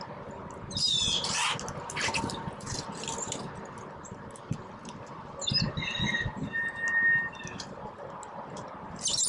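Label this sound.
songbird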